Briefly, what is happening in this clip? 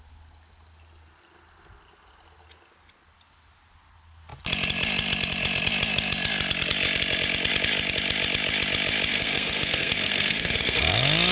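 Stihl MS 661 C-M two-stroke chainsaw, starting abruptly after a quieter opening and running unevenly at low revs.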